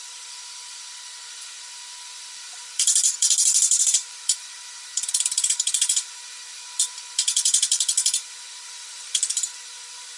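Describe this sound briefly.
MIG welder tack welding a small steel patch panel.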